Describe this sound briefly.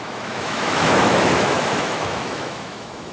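Sea waves breaking and washing up a beach.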